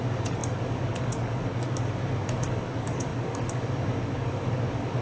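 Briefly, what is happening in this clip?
Light clicking from someone operating a computer.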